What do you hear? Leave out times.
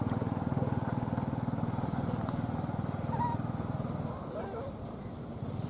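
Outdoor ambience.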